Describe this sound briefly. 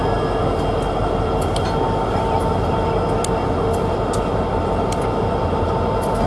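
Several Union Pacific diesel-electric locomotives rolling slowly past, their engines running steadily, with scattered metallic clicks and clanks from wheels and couplers.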